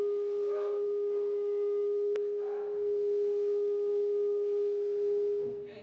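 A loud, steady, pure-sounding tone held at one pitch from the band's amplified stage gear, cutting off just before the end; a single sharp click about two seconds in.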